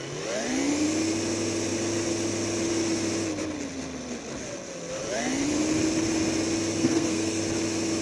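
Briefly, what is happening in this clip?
Remote-control truck's drive motor and gears whining as it drives, heard from on board.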